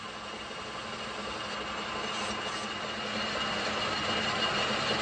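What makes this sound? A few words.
lathe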